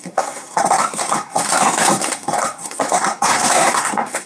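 Plastic sport-stacking cups (Speed Stacks) clattering in a fast run of sharp clicks and knocks as they are stacked up and down at speed during a timed cycle stack.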